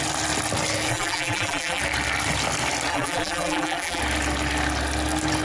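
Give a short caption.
Beef simmering in a pot of sauce, a steady liquid hiss, while a metal ladle scoops out meat and sauce with faint clicks and scrapes.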